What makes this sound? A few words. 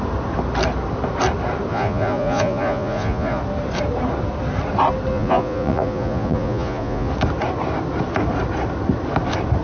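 handling noises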